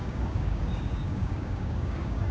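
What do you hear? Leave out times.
Steady urban background noise: a continuous low engine and traffic rumble with indistinct voices mixed in.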